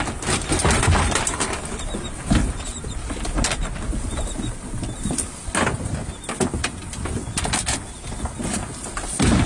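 Gill net being hauled by hand over the side of a small fishing boat: wet netting swishing and splashing water, with irregular knocks against the hull, the loudest about a second in and again near the end.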